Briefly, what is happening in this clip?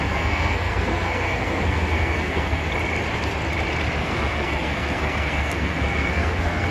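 Steady rush of flowing river water under a low rumble.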